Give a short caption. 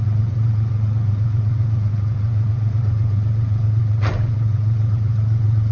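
A 1986 Ford Bronco II's engine idling steadily at about 800 rpm.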